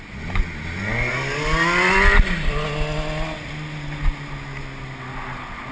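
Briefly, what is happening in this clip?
City traffic heard from a moving bicycle, with wind buffeting and road bumps thudding on the microphone.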